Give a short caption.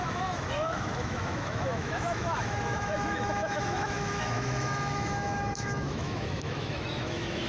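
Farm tractor engines running as a line of tractors idles and drives along a road, a continuous loud engine rumble with people's voices mixed in.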